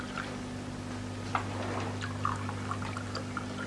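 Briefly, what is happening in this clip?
White wine being poured from a glass bottle into cut-glass wine glasses: a faint, uneven gurgle and splash of liquid, with a few light clicks along the way.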